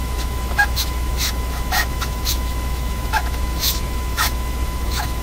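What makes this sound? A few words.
pen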